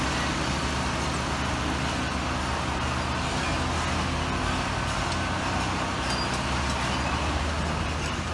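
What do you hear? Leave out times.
Box truck's engine running at low speed as it drives along the street and turns into a parking lot: a steady low engine hum.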